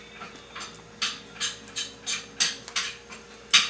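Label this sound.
clicks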